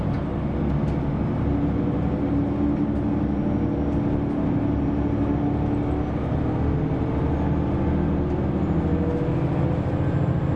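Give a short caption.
Diesel engines of a JR Shikoku 2000 series railcar heard from inside the passenger cabin, a steady drone that slowly rises in pitch and grows louder as the train pulls away.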